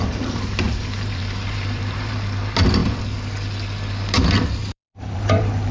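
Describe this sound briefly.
Food sizzling in a cooking pot or pan.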